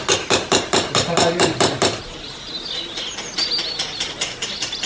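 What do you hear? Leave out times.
Small birds chirping.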